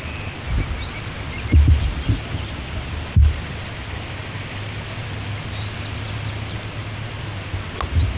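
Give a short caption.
Golf driver striking a teed ball.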